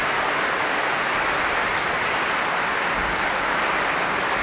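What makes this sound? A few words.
applause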